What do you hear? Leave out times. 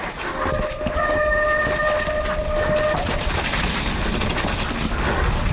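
Mountain bike descending a muddy trail, its brakes squealing in a steady high tone in stretches.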